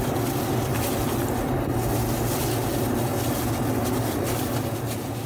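Plastic glove rustling and crinkling as a hand rubs thick spice marinade into raw chicken pieces in a plastic bowl. A steady low hum runs underneath.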